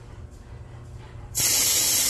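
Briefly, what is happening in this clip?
Compressed air hissing into a Chassis Tech suspension air bag.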